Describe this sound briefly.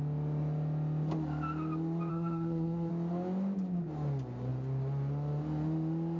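Renault Clio II's 1.6-litre 16-valve four-cylinder engine heard from inside the cabin, accelerating away from a standstill.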